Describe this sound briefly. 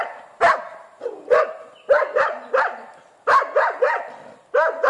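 Small hunting dog baying at wild boar.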